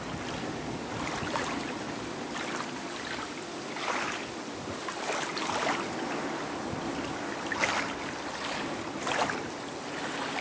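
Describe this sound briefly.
Small waves lapping at the shoreline.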